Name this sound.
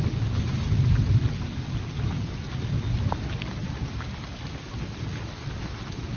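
rumble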